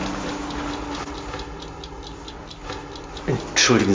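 Steady, evenly spaced ticking, like a clock, over a faint low hum in a quiet room.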